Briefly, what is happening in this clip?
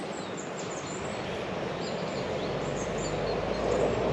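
Outdoor ambience.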